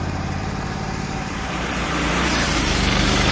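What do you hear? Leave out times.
Wood-Mizer LT35 portable band sawmill: its engine runs steadily.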